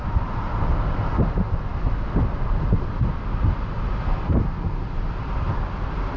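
Jeep Wrangler Rubicon driving at a steady pace: road and vehicle noise with wind buffeting the microphone through the open side window in uneven low thumps, the strongest about a second in and near the middle.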